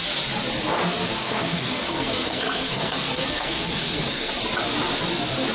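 Wheel-casting machinery hissing: a short, loud burst of hiss at the start, then a steadier hiss with a few light clicks and knocks.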